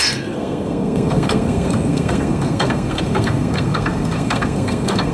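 A metal floor jack set down with a clank, then worked, making a run of short sharp clicks about three a second as it lifts the front of a riding mower.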